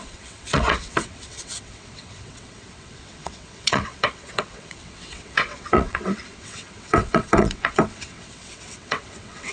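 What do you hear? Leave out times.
Laminated wooden knitting needles clicking and tapping against each other at irregular intervals while purling, with soft rubbing of yarn and hands between the clicks.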